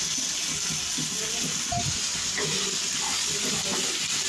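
Sliced onions and chopped green chillies sizzling steadily in hot oil in a frying pan while being stirred, the onions still raw and not yet softened.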